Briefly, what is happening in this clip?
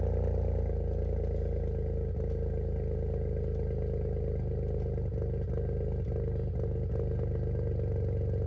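2007 BMW 335i's N54 twin-turbo straight-six idling, heard at the exhaust tip.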